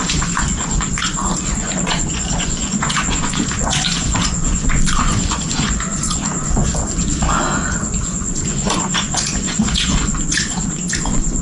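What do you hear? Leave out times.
Close-miked eating: chewing and wet mouth clicks of chicken kottu and fried chicken eaten by hand, with fingers scooping through the food, as many small irregular clicks.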